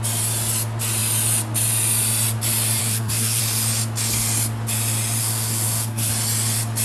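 Aerosol can of Plasti Dip spraying in quick passes, a steady hiss broken by short pauses about once a second, with a steady low hum underneath.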